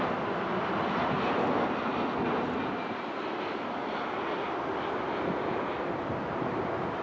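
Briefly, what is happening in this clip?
Jet airliner engine noise: an Airbus A380 rolling out just after touchdown.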